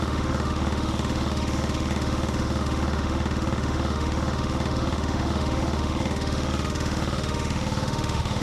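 Motorised bangka (outrigger boat) engine running steadily while the boat is under way, an even, unchanging engine note.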